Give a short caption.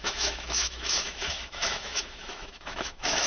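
Paper tissue being rustled and torn off as it is handled, in two hissy stretches.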